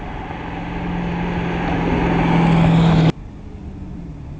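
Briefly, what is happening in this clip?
Dodge Challenger 392 HEMI's 6.4-litre V8 running at a steady, light-throttle cruise as the car approaches, its note growing louder.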